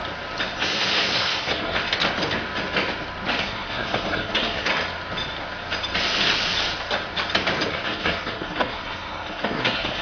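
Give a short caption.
Insulin unibody syringe assembly machine running: a continuous busy rattle and clicking of parts and actuators, over a steady faint tone.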